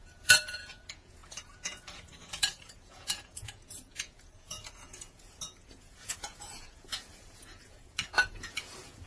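Metal spoons and forks clinking and scraping against ceramic plates and bowls as people eat, a scatter of sharp clinks with the loudest about half a second in.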